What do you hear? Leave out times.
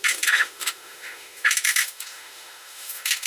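Metal hand tools clinking and clattering as they are picked up, moved and set down on a steel tool chest top while it is wiped clean: irregular clinks in short runs with pauses between.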